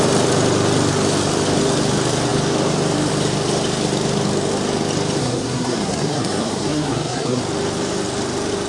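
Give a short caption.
Gasoline walk-behind push mower's engine running steadily while cutting grass.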